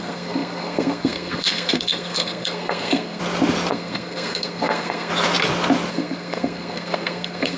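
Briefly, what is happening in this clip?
Scattered light clicks and taps of wires, wire nuts and a plastic wiring cover being handled and pressed into a vacuum pump motor's end housing, irregular and faint, over a faint steady low hum.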